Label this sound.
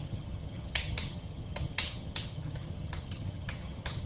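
finger clicks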